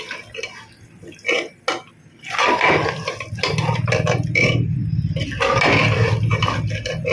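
Steel ladle scraping and clinking against the sides of an aluminium pressure cooker while stirring chicken pieces into thick masala, in irregular strokes. A low steady hum comes in about halfway through.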